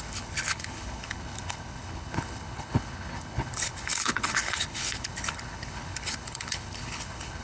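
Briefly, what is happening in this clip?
A sheet of paper being folded and creased by hand: scattered soft crinkles and clicks of the paper.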